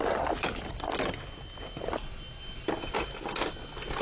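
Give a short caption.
Hand tools clinking and clattering as someone rummages through a tool case, a quick irregular run of sharp metallic knocks.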